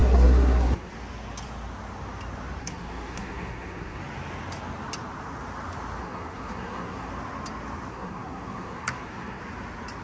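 Vegetables sizzling in hot oil in a pan, a steady hiss with scattered sharp crackles and pops. A loud low rumble at the start cuts off abruptly after about a second and a half.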